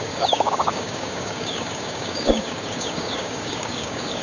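Small birds chirping: a quick falling chirp repeated every half second or so, with a short run of rising notes about half a second in. A single brief thump falls about halfway through.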